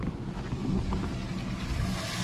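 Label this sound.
livewell pump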